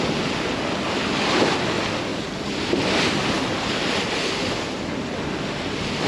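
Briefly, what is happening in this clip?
Sea waves rushing and splashing past a sailing yacht's hull in a big following swell, with wind buffeting the microphone.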